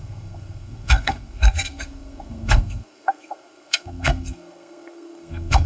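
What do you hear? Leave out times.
Fine chisel scraping and chipping molded-on detail off a plastic model kit's fuselage: a dozen or so irregular small sharp clicks and short scrapes, faint overall.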